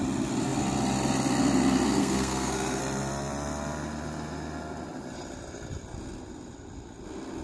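Small go-kart engine running, its pitch rising and falling as the kart is driven; loudest about one and a half seconds in, then gradually fading away.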